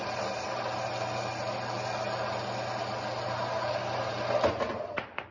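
Horizontal metal-cutting band saw running, its blade cutting through a turned metal part. The motor starts suddenly and stops about five seconds in.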